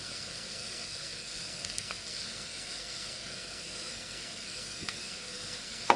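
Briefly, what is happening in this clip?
A knife slicing banana rounds into a non-stick frying pan: a few light clicks as the blade or slices touch the pan.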